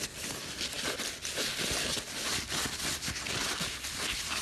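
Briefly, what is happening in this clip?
Paper towel crinkling and rubbing over a chrome ratchet as it is wiped clean, a quiet run of irregular rustles and small ticks.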